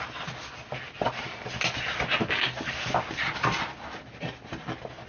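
Sheets of patterned scrapbooking paper rustling and sliding against each other as they are leafed through and lifted, with a few short crackles near the middle.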